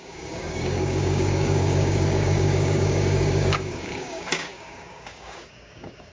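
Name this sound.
lathe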